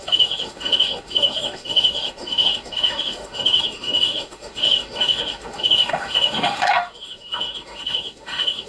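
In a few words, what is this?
cricket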